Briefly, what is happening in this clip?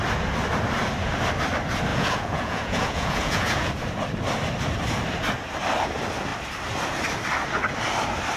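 Kilauea fissure vents erupting, lava fountains spattering: a steady, loud, rushing noise shot through with frequent crackles.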